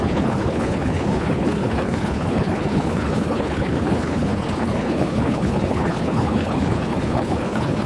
Soundscapes > Nature
Ambiance Hot Spring Furnas Caldeiras Loop Stereo 04
Hot Spring - Close/Medium Recording - Loop Recorded at Furnas (Caldeiras), São Miguel. Gear: Sony PCM D100.